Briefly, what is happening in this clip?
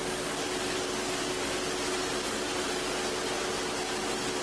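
Plastic strapping extrusion line running.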